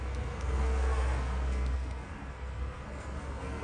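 Low rumble of a passing motor vehicle, swelling about a second in and fading after about two seconds.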